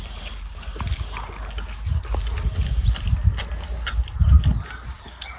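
Lion cubs feeding on a carcass, chewing and tearing at the meat with small wet clicks, and deep rumbling growls that swell about two seconds in and are loudest near four and a half seconds.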